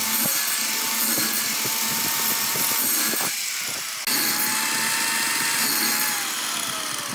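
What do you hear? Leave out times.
Sliding compound miter saw making repeated shallow cuts across a wooden board to notch it. Its motor whine rises each time it spins up and falls as it winds down, several times over.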